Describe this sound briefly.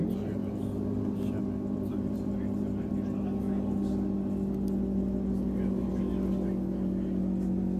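Passenger train running, heard from inside the carriage.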